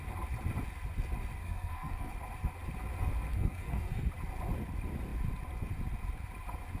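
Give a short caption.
Water rushing and splashing along the hull of a Melges 24 sailboat sailing fast, with wind buffeting the microphone as a steady low rumble.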